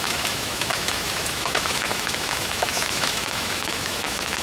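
Steady rain hiss with many irregular sharp ticks of drops striking nearby surfaces.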